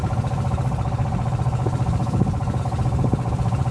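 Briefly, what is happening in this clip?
Small wooden boat's engine running at a steady speed as the boat pushes along.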